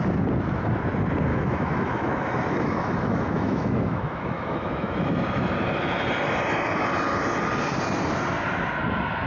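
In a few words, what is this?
jet engine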